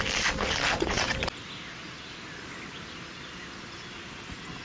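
About a second and a half of rough crackling noise that cuts off abruptly, followed by a steady outdoor background hiss.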